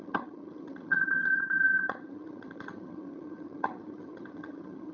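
Morse code practice tone played from a 1959 vinyl code-course record: one high-pitched letter group of about a second, dit-dah-dah, the letter W. Steady record surface noise runs underneath, with a click shortly before the tone and another a while after it.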